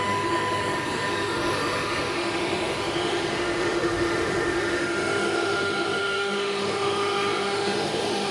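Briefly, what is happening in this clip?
Five-axis CNC router's spindle whining steadily as a small end mill trims the edge of a thin black moulded part, over a constant cutting hiss.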